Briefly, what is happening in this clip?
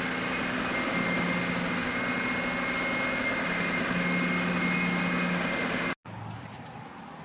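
A shop machine's motor running with a steady hum.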